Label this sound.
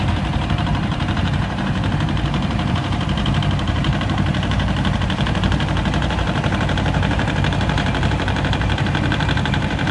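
tractor engine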